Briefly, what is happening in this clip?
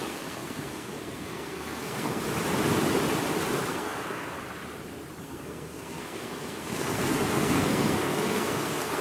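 Small waves breaking and washing up on a sandy beach.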